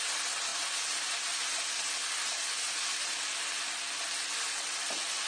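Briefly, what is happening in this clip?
Broccoli, onion and freshly added peppers sizzling in oil in a wok on high heat, a steady hiss.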